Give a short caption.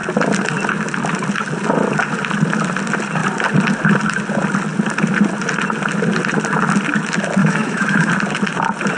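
Underwater sound picked up by a camera below the surface: a steady, muffled water noise with many scattered sharp clicks and crackles.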